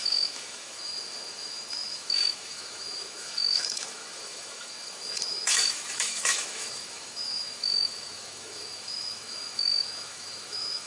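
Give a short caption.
Crickets chirping steadily in a high, evenly pulsing rhythm.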